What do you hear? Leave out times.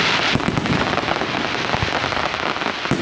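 Aerial fireworks shells bursting, their stars crackling in a dense, continuous run of rapid pops, with a few louder bangs standing out.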